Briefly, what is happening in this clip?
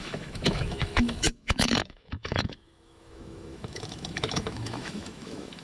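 Suzuki Address V50 scooter's 50cc single-cylinder engine, breathing through a BEAMS exhaust with the baffle removed, revving up loudly as it pulls away.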